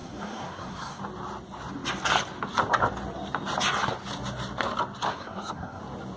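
Pages of a paperback art book being turned, with paper rustling and several short flaps as the leaves go over. A steady low hum runs underneath.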